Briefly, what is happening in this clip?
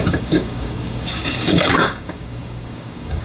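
Light metallic clicks and scrapes from hands gripping and twisting a chrome pop-up drain tailpiece under a bathroom sink, which is stuck and won't unscrew.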